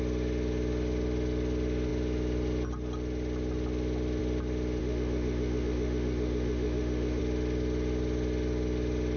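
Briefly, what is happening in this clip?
Miller Bobcat 250 diesel engine-driven welder running steadily.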